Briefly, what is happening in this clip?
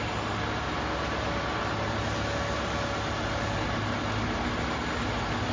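Diesel engines of parked fire trucks running steadily.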